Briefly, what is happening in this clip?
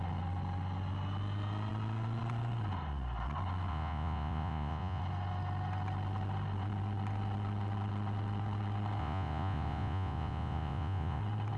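Suzuki Bandit 1200 inline-four engine running under way on a motorcycle, heard from the bike.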